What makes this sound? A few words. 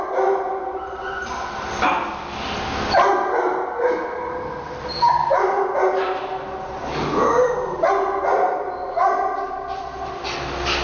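dog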